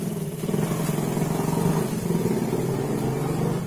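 An engine running steadily with a low, fast-pulsing hum.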